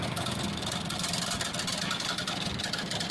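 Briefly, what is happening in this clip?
Motorised coil-winding machine running steadily as it winds copper wire onto a ceiling fan stator's running coil: a steady hum with a fast rattle.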